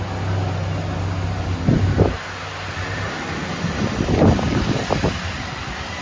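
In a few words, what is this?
rumble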